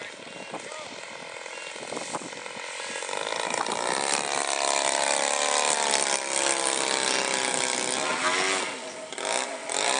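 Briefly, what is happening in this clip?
Engine and propeller of a radio-controlled Extra 330 SC aerobatic model plane in flight, its pitch rising and falling continuously as it manoeuvres.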